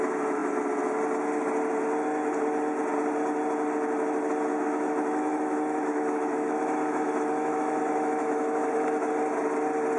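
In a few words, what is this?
racing car engine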